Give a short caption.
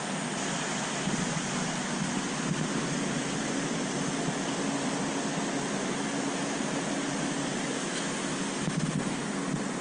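Steady mechanical hum with an even hiss.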